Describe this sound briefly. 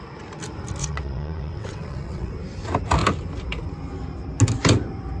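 Hands handling a plastic line-set cover on vinyl siding: light scrapes and clicks.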